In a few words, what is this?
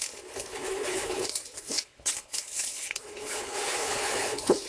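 handling noise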